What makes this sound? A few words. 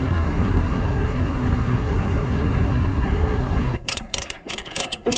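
chain binder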